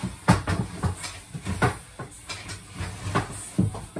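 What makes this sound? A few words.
wooden boards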